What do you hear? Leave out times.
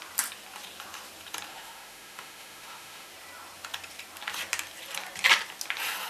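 Hand saddle-stitching leather with two needles: thread drawn through the punched stitching holes in a few short swishing pulls, with light clicks and rustling of the leather.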